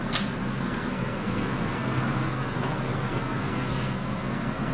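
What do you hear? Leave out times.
Steady low hum of walk-in cooler refrigeration equipment, with a few light clicks and taps of eggs and pulp egg cartons being handled.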